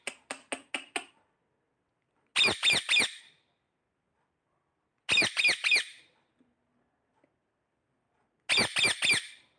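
Indian ringneck parakeet squawking: three loud bursts of three harsh screeches each, about three seconds apart, after a quick run of shorter, quieter calls at the start.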